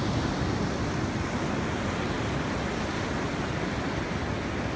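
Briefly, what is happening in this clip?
Ocean surf washing steadily onto the shore: an even rushing noise with no single wave break standing out.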